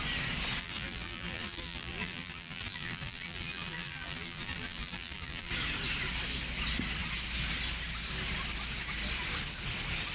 Starlings in an oak tree, Spreewald village atmosphere, Leiper Dorfstraße, Lübbenau/Spreewald, Germany - Starlings in an oak tree, quiet village, suddenly they leave
Recorded whilst cycling in the Spreewald in the last days of August. Leipe is a quiet holiday village surrounded by forest, canals. Older people walk past. The starlings chatter, at one point they go silent but resume again. Then they suddenly leave in a purr of wings. It is windy. Occasionally acorns fall.